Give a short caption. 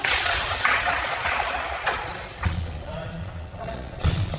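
Futsal game on a gym floor: the ball thuds off feet and the floor a few times.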